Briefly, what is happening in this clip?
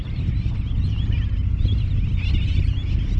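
Many seabirds calling at once, a dense, continuous chattering of overlapping cries, over a steady low rumble.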